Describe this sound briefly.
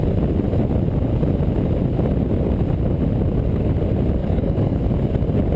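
Motorcycle riding, with its engine running under a steady rush of wind on the on-board microphone.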